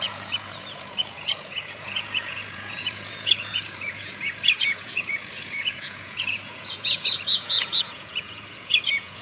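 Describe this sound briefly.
Common mynas calling: a busy mix of short chirps, whistles and chatter, with several quick runs of repeated high notes.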